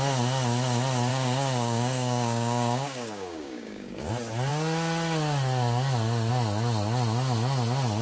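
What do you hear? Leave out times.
Stihl MS 382 two-stroke chainsaw comes in suddenly and revs up briefly.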